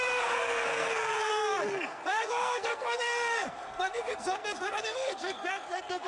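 A man's excited yell celebrating a goal: one long held call of about two seconds that sags in pitch at its end, a second long call, then shorter shouts.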